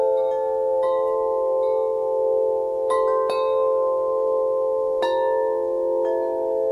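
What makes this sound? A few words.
chimes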